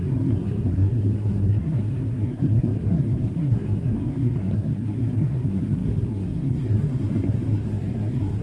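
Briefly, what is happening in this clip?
Steady low rumble of engine and airflow noise inside the cabin of a Boeing 737-800 in flight, from its CFM56-7B turbofans.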